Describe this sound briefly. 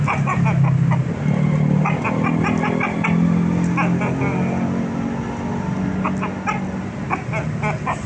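Bangkok fighting rooster clucking in short calls throughout.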